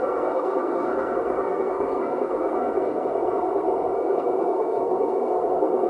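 O gauge model train running on garden railway track, a steady mechanical hum with no distinct clicks.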